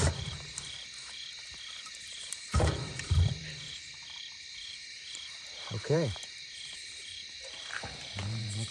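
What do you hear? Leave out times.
Crickets chirping steadily.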